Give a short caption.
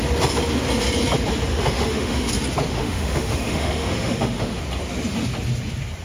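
Nankai 6200 series electric train running on the rails.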